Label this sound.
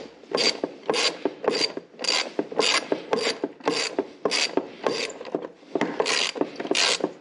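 ratchet wrench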